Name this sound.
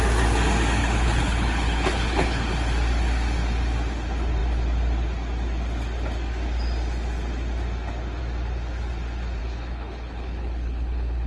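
train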